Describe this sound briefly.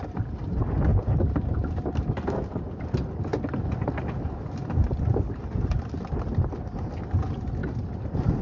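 Wind buffeting the microphone on a small open fishing boat, a constant rumble, with water slapping and many irregular knocks and clicks.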